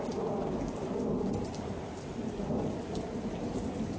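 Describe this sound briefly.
Heavy rain falling steadily, with thunder.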